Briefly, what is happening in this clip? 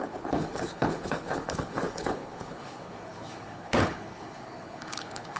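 Hard objects being knocked and handled.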